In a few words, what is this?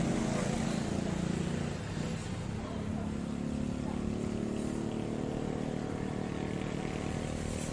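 motorcycle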